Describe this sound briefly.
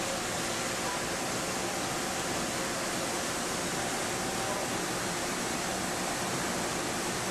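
Okuma MC-50H horizontal machining center running under power: a steady, loud hiss with a hum of several steady tones.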